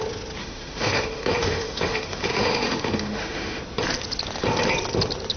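Irregular sharp clicks, taps and rattles at a hamster's wire cage, over a low rustling.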